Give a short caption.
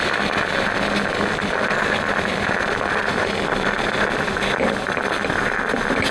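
Sour-cabbage broth simmering in a miniature copper hotpot: a steady crackling and bubbling, with a few sharper light clicks from the small wooden utensils.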